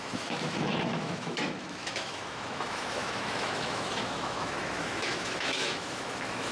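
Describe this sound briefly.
Metal front door of a Big Chief electric smoker being unlatched and lifted off, with a series of sharp metal clanks and knocks over a steady rushing noise that slowly grows louder.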